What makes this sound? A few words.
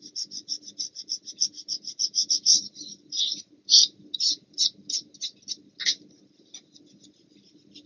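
plastic model part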